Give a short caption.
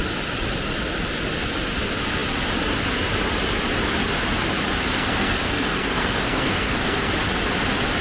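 Steady rush of water at a man-made canal waterfall: water spilling over a ledge and falling as a curtain into churning white water.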